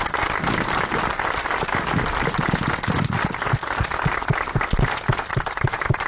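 Audience applauding after a speech. The dense clapping thins in the second half to a few louder claps close by, about two or three a second, then cuts off abruptly just before the end.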